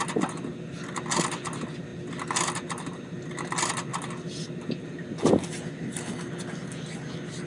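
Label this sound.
handling noise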